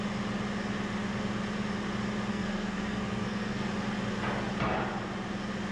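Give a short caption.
An engine running steadily at an even, low hum.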